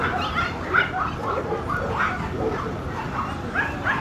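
Dogs barking and yipping over and over, about three short barks a second, with no real pause.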